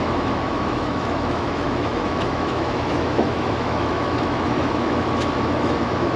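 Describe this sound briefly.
Steady rushing background noise with a faint hum, broken by scattered sharp clicks of a knife working a sand dab on a cutting board.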